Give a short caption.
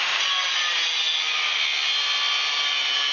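Angle grinder running steadily as it cuts away surplus metal from a small engine's casing, with a high whine over the grinding noise.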